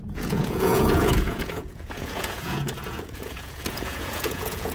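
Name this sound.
wood chips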